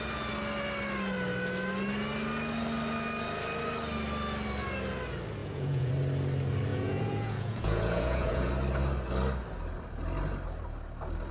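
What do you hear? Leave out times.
Engine of an off-road 4x4 on big mud tyres held at high revs, its pitch wavering, as the truck churns in a muddy creek.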